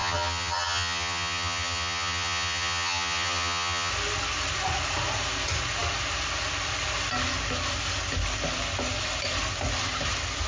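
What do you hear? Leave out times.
Beef and green beans sizzling steadily in oil in a stainless-steel pot, stir-fried with a wooden spatula. A few sharp knocks of the spatula against the pot come in clusters.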